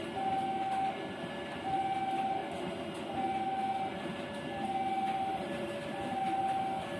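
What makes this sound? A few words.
level crossing bell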